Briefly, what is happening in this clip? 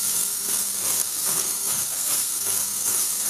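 Automatic aerosol actuator and valve assembly machine running steadily: a constant high hiss over the low, even hum of its vibratory bowl feeders, with faint occasional ticks of parts.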